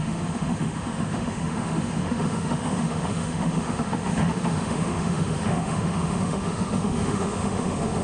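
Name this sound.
bulldozer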